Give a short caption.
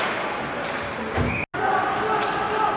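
Ice hockey play along the boards.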